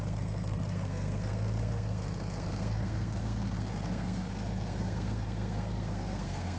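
Supercharged V8 of a second-generation Chevrolet Camaro Z28, its blower sticking up through the hood, idling with a low, steady rumble.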